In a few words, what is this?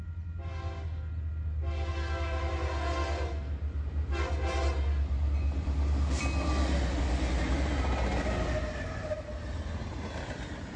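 train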